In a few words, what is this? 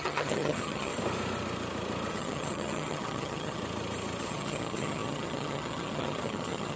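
diesel engine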